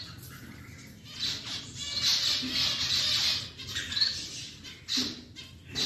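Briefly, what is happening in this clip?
Budgerigars chirping and squawking in short, irregular calls, with a few quick rising chirps.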